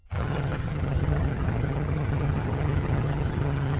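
A vehicle engine idling with a steady low rumble, after the sound cuts out briefly right at the start.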